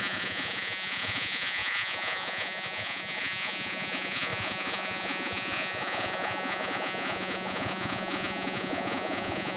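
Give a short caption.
McDonnell Douglas MD-11 trijet freighter's turbofan engines spooling up to takeoff thrust.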